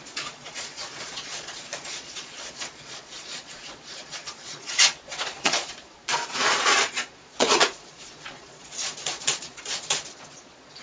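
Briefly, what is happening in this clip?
A steel mason's trowel scraping and tapping as mortar is scooped from a bucket and pressed into the joints of a stone wall. It comes as a string of short scrapes and clinks.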